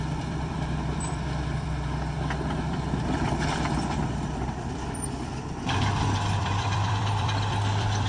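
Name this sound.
diesel engine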